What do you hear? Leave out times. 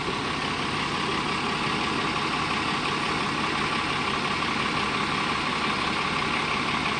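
Diesel engine of a Tata Hitachi 200LC hydraulic excavator idling steadily.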